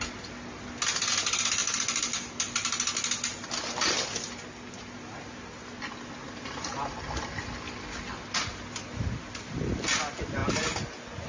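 Ratchet of a metal calving jack clicking rapidly for about two and a half seconds as it draws the calf out, followed by a few separate knocks. A person's voice near the end.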